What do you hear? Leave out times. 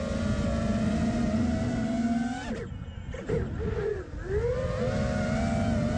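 Five-inch freestyle FPV quadcopter (iFlight Nazgul Evoque) in flight, its brushless motors and props whining with a slowly rising pitch.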